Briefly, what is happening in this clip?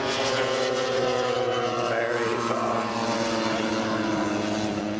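Propeller aircraft engine running steadily, its pitch falling slowly, as of a plane passing by.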